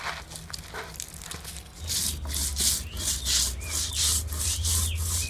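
A stone roller is rubbed back and forth on a flat grinding stone (sil-batta), crushing seeds. It makes a rhythmic gritty scraping of about three strokes a second, starting about one and a half seconds in. Faint bird chirps sound over it.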